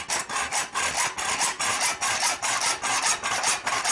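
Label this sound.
hacksaw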